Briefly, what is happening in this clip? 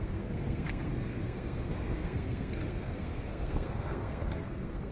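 Shallow ocean waves washing in and out over a pebble beach, water swirling and draining among the stones in a steady rush.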